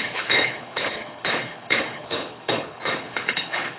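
Hand hammer striking hot steel on an anvil: about a dozen forging blows, roughly three a second, each with a bright metallic ring, the last few lighter, stopping shortly before the end. The blows are reshaping the head of a red-hot ball peen hammer held in tongs.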